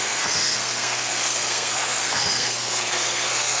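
1/8-scale electric RC buggies running on an indoor dirt track: a steady wash of noise with a faint high motor whine that comes and goes.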